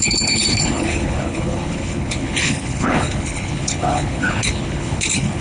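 Small metal parts of a sheet-metal airplane wind spinner clinking as they are handled: a short ringing metal clatter in the first second, then a few scattered light clicks and taps.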